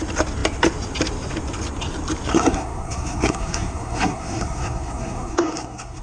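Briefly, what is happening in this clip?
Clicks, taps and knocks of hard plastic from a Ford Ka rear tail-light housing and its bulb holder being handled and pressed together.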